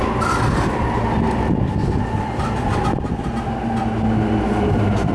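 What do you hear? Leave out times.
E231 series electric train heard from inside the car as it slows on the approach to a station: the traction motor whine falls steadily in pitch under braking, over a steady rumble.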